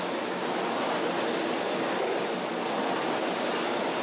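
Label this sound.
rowing machine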